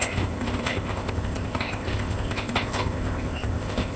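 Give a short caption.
Heavy earthmoving machinery's diesel engine running steadily, with frequent metallic clanks.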